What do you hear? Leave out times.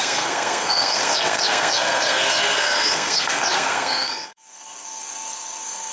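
A diesel-hauled passenger train's carriages passing close, their wheels squealing on the rails in rising and falling tones.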